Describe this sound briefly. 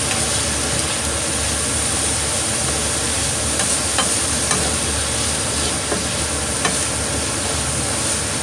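Ground beef and sliced onion sizzling in a frying pan as they are stirred, a steady frying hiss. Scattered sharp clicks of the spatula against the pan.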